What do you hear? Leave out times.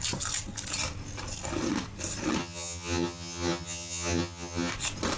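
A person biting and chewing hard ice, a dense run of sharp crunches throughout.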